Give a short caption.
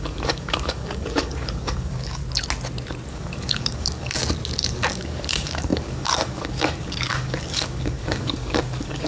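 Close-miked eating sounds of biting and chewing spicy stir-fried shrimp, with sharp crunching clicks scattered throughout over a steady low hum.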